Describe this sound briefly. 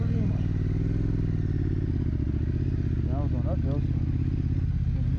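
2019 Triumph Scrambler's parallel-twin engine running while riding a rough dirt track, its pitch rising and falling as the throttle opens and closes.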